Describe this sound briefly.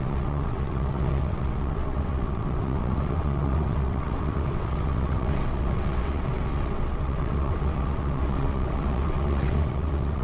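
Car driving at a steady speed, heard from inside the cabin: a constant low rumble of tyres on asphalt and engine hum.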